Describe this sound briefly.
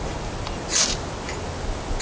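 A hand-forged striker scraped hard down a small ferrocerium rod to throw a shower of sparks.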